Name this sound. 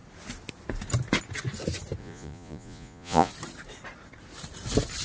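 dog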